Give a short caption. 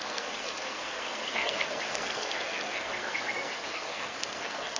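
Mute swans and cygnets feeding at the water surface, a steady crackly dabbling and splashing from their bills sifting duckweed, with a few faint high calls.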